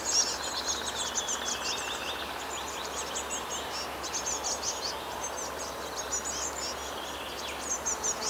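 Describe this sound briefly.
Songbird nestlings calling from the nest: bursts of rapid, high-pitched chirps repeating throughout, with now and then a lower run of notes that falls in pitch.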